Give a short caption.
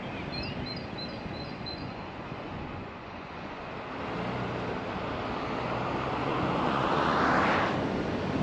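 Steady road and wind noise from a car driving along a country road.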